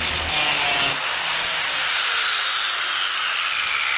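Angle grinder grinding the cutting edge of a mower blade clamped in a sharpening jig, a high motor whine over grinding noise. About one and a half seconds in, the grinder is switched off and its whine falls steadily as the disc spins down.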